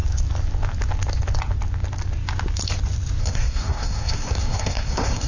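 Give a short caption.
Close-miked wet mouth sounds of eating soft durian crepe cake with cream: lip smacks and squishy chewing, heard as a steady run of small clicks over a low steady hum.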